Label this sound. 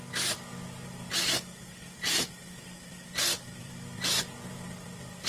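power tool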